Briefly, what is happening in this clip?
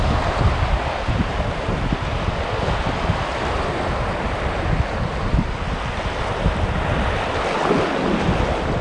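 Small Black Sea waves breaking and washing up a sandy beach, with wind buffeting the microphone.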